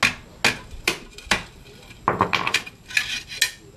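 A hammer pounding a steel bar down into a clogged catalytic converter to break up its core, five sharp blows at about two a second. From about two seconds in, the hammering gives way to irregular rattling and scraping as the bar is worked inside the converter shell by hand.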